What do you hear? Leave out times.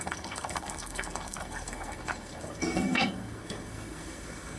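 Broth simmering and bubbling in an enameled cast-iron pot, with a couple of light knocks.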